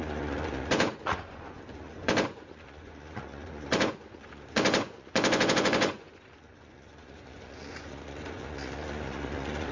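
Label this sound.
gunfire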